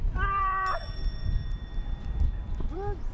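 A soccer ball struck hard on a powerful long-range shot, a sharp thump at the start, with a long cry from a player. About a second in comes a high ringing tone, and near the end two short rising-and-falling shouts.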